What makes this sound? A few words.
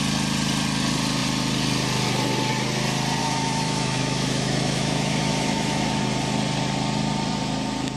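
lawn tractor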